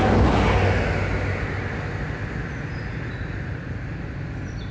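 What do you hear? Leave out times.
Road traffic passing nearby: a steady low engine hum.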